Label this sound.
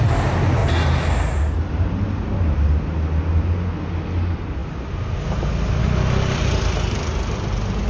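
street traffic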